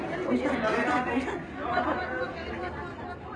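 Several people talking over one another at once: overlapping, indistinct crowd chatter.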